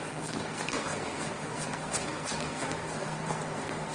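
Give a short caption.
Hands pressing and patting down a soft ball of lupin-flour bread dough on a silicone pastry mat: faint, irregular light pats and taps.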